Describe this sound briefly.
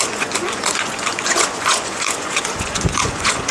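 Raccoons chewing and crunching food close to the microphone: a fast, irregular run of crunches that goes on throughout.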